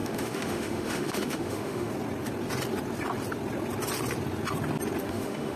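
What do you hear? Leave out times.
Scattered light clicks and scrapes from a small metal scoop and metal rods against a plastic mould as wet cement is packed in by hand, over a steady low background hum.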